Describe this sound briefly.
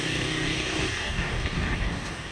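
Motorcycle engine running steadily while riding at speed, heard from the bike itself.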